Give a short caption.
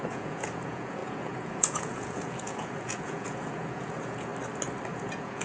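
Soft eating sounds: chewing with faint wet mouth clicks while slices of deep-dish pepperoni pizza are pulled apart by hand, over a steady low hiss.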